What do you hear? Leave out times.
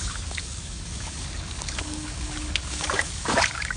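Hands groping in shallow muddy water, with soft sloshes, small splashes and squelches of mud at irregular moments.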